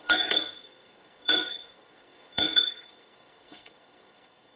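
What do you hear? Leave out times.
A metal teaspoon clinking against a small glass bowl as pineapple pieces are turned in powdered sugar.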